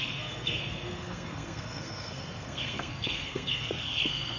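Outdoor background: a rhythmic series of short, high, buzzy calls, about two a second, that pause for a couple of seconds and then resume, over a low steady rumble and a faint steady high whine.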